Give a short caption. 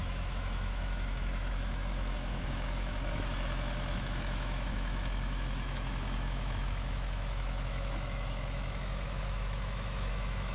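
International Harvester 685 tractor's 3.9-litre four-cylinder diesel engine running steadily as it pulls a two-furrow mounted plough.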